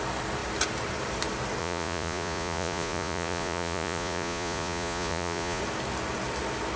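Mackerel fillets sizzling on foil in a hot pan: a steady crackling hiss of cooking fat, with two sharp pops about a half and one seconds in, over a faint steady hum.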